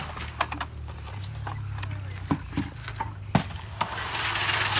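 Buckets of wet concrete being handled and emptied onto a floor slab: scattered knocks and clinks of the buckets, then, a little after four seconds in, a gritty rushing as concrete is tipped out of a bucket onto the slab.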